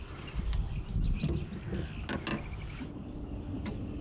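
A steady, high insect trill under a low rumble, broken by several sharp clicks and knocks.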